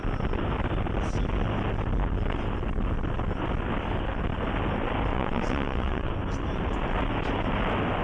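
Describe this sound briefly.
Steady, loud wind rush over the microphone of a camera on a moving Honda scooter at about 56 to 68 km/h, with road and engine noise underneath.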